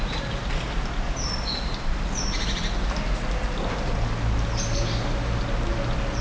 Brussels, Avenue Molière, light rain, birds and a plane
Its sometimes even more beautiful when nothing happens..
PCM-D50, SD-MixPre, Rode NT4.
Forest, Belgium, 2 August